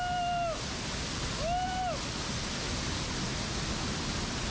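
Loud steady rush of a waterfall pouring down onto a man standing beneath it. Over it he lets out held yells at the icy water: a long one that breaks off just under a second in, and a shorter one about two seconds in.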